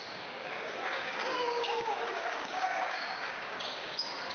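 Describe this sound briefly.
Live basketball game sound in a gymnasium: a ball bouncing on the hardwood court, short high squeaks from sneakers, and voices of players and spectators ringing in the big hall.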